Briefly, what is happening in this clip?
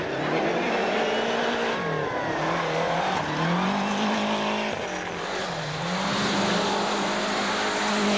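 Group A Lancia Delta rally cars' turbocharged 2.0-litre four-cylinder engines revving hard, the pitch climbing and dropping through repeated gear changes as the cars go by at full speed.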